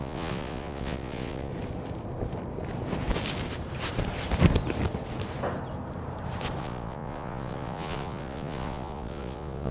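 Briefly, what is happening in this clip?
Rustling of a nylon jacket and a few handling knocks.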